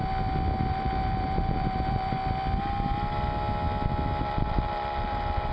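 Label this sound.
RC boat motor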